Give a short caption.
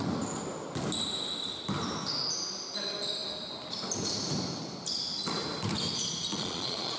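Basketball bouncing on a hardwood court in a large, echoing gym.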